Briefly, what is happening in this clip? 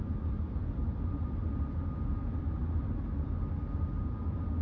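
A car driving along: steady low rumble of tyre and engine noise.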